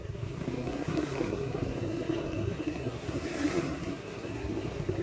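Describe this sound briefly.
Motorcycle engine running steadily while riding, under heavy low wind rumble on the microphone.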